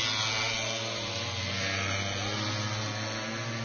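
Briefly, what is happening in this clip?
Two racing motorcycles passing close by at speed, one after the other, on a street circuit.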